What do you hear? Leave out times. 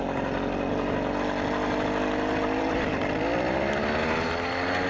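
Stock two-stroke engine of a motorized bicycle running under way while still cold.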